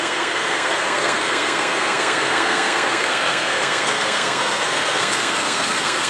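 Gauge 1 model freight train running past on the garden track: the wheels of a string of container wagons rolling on the metal rails make a steady running noise, a little louder around the middle as the wagons pass closest.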